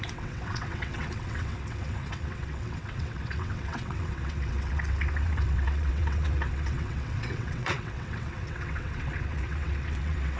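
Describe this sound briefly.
A pot of mung bean stew boiling hard, bubbling and popping over a steady low rumble.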